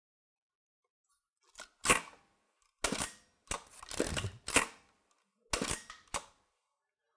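A medium format film SLR firing: mirror slap and shutter make a sharp clack about one and a half seconds in, followed by several more clacks and longer mechanical rasps over the next few seconds. This is a fairly quiet one for a medium format film camera, with a big mirror that has to flip out of the way.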